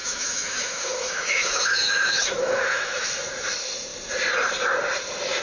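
Compressed-air degreasing spray gun hissing as it blasts solvent over a cylinder head. The hiss swells and eases, loudest about one and a half seconds in.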